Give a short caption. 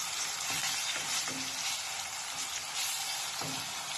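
Chicken pieces frying with onion in hot oil in a pot, sizzling steadily. A wooden spoon stirring them gives a few knocks and scrapes against the pot.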